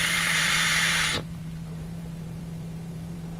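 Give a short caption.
A long direct-lung draw through a Steam Crave Meson AIO Boro mod with a dual-coil bridge at 70 watts.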